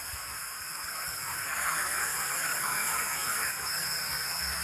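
Rushing water rumbling steadily, with a steady high-pitched chorus over it that grows a little louder near the end.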